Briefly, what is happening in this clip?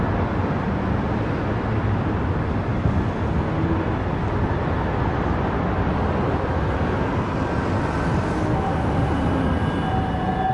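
Tram rolling round a tight curve in the track toward the camera, a steady rumble of wheels on rail.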